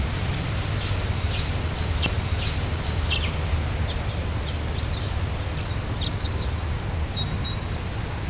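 Small birds chirping now and then in an orchard, with a quick rapid trill near the end, over a steady low rumble.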